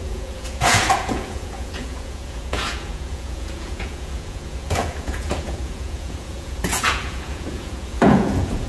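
A handful of scattered knocks and clunks, about six spread unevenly over several seconds, over a low steady hum. The loudest comes near the end and trails off in a short falling tone. The engine is not running.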